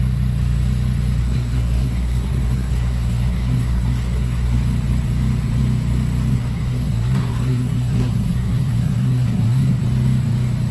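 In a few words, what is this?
motorcycle engine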